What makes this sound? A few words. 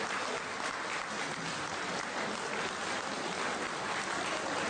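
applause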